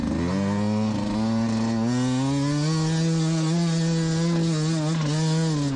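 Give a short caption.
Beta 200 RR dirt bike's two-stroke single-cylinder engine being ridden, its revs rising and falling constantly with the throttle.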